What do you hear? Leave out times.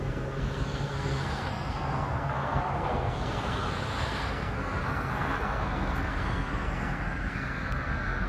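Inland container ship passing close by, its diesel engine a steady low drone under a continuous rush of water and air noise.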